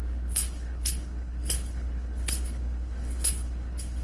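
Grooming scissors snipping a dog's coat, about seven short, crisp cuts at an uneven pace.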